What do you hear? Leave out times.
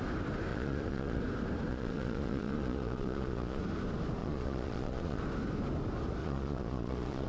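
MAN LE 280 B truck's diesel engine and tyres running at a steady cruising speed on a sealed road, with wind on the microphone. The sound stays even throughout, with a faint steady whine in the mid range.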